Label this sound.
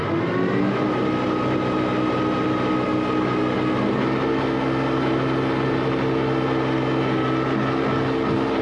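tractor engine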